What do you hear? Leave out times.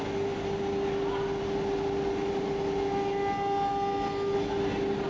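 FLDM F3 CNC router's spindle running steadily and cutting a wooden board, a constant high whine over the rough noise of the cut.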